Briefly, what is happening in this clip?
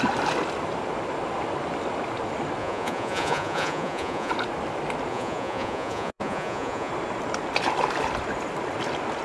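Steady rush of shallow stream water.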